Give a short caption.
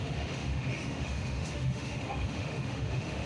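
Heavy freight box wagons rolling past close by at speed: a steady low rumble of steel wheels on the rails.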